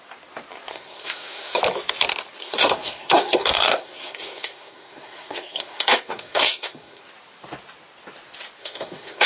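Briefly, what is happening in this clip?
Tape being handled: sharp clicks and knocks throughout.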